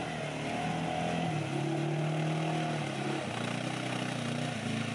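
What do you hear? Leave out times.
ATV engine running hard under load as the quad ploughs through pond water.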